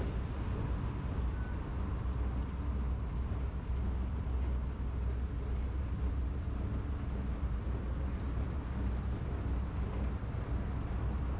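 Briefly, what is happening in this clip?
A long escalator running.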